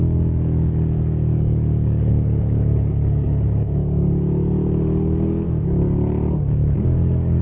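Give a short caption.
Ducati Scrambler 800's air-cooled L-twin engine under way, its pitch climbing as it accelerates and dropping sharply several times at gear changes. Between the climbs it falls away slowly as the bike slows.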